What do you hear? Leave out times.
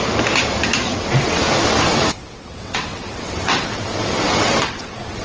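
Spatula scraping, scooping and spreading kamaboko fish paste into a metal fish-shaped mould frame, with several sharp taps over a steady noisy hiss that cuts out abruptly a few times.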